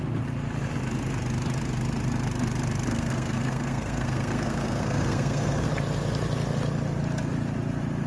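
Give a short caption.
Craftsman 26-inch two-stage snowblower's 208cc engine running steadily while the auger and chute clear snow.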